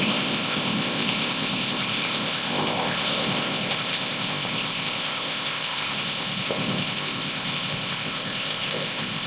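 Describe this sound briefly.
Heavy rain falling steadily: an even, unbroken hiss of countless drops.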